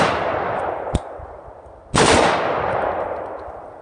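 Two single rifle shots from a Wolf A1 (Type 91) piston AR-15 upper in 5.56, about two seconds apart, each with a long echoing tail, and a sharp metallic click between them. On a full-auto lower with a heavy extra-power buffer spring, the action is not getting back far enough to fire automatically, so it fires only one shot at a time.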